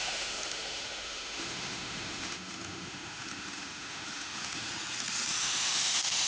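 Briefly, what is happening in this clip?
Greenmax N-gauge Tobu 6050 series model train running on TOMIX canted track: a steady hissing rattle of its wheels on the rails and its motor.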